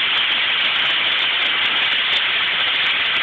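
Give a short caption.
Two fire hose nozzles spraying high-pressure water streams: a loud, steady hiss.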